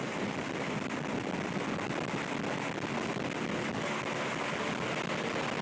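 Homemade airboat's 15 hp gas engine running steadily and loud, its 38-inch propeller blasting air, with heavy wind noise on the microphone from the prop wash.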